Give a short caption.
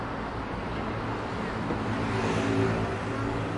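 City street traffic: a steady hum of cars and engines.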